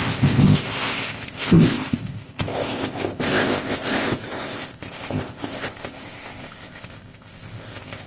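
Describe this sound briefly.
Plastic bags of frozen food crinkling and rustling as they are rummaged through and pulled about in a freezer, with irregular crunching handling noises.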